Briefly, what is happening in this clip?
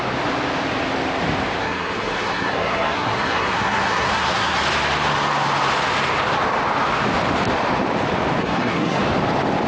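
Jet engines of a Boeing 737 airliner running as it taxis past.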